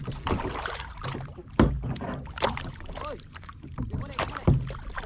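Knocks and handling rattles on a fishing kayak, with two sharp thumps about two and five seconds in.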